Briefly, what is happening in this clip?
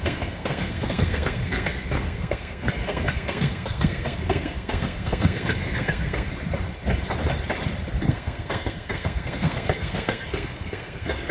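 Passenger coaches of a departing train rolling past, their wheels clattering over rail joints and points in a steady, dense clickety-clack.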